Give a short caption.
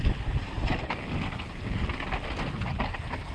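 Wind rushing over the microphone of a rider-mounted camera as a mountain bike rolls down a dirt trail, with tyre noise and frequent small rattles and knocks from the bike over bumps.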